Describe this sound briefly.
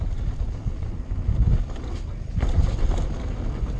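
Mountain bike riding down a dirt trail: tyres rumbling and the bike rattling and knocking over bumps, with wind buffeting the camera microphone.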